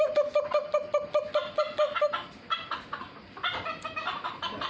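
Chickens clucking in a fast, even run of short calls, about six a second. The calls break off a little past two seconds in and start again about a second later.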